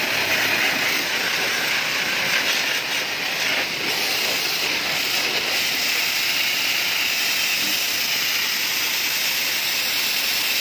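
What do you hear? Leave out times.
High-pressure washer spray hissing steadily as the jet hits a motorbike's rear wheel and exhaust.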